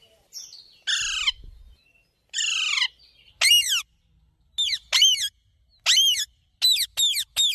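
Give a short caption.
Parrot calling.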